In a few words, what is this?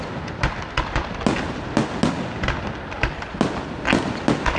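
fireworks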